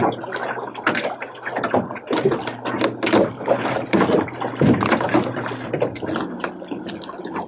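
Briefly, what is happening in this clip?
Small waves lapping and slapping against the side of an aluminum jon boat.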